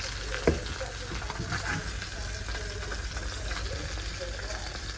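Oil sizzling steadily in a cast iron skillet as a wooden spatula lifts a small fried tilapia out of the pan, with a sharp knock about a second in.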